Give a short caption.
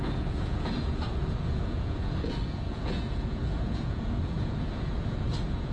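Passenger train running along the track, heard from aboard: a steady rumble of the wheels with irregular clicks over rail joints.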